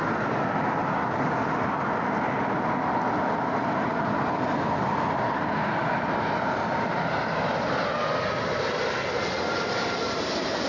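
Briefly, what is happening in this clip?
Airbus A380 jet airliner on final approach.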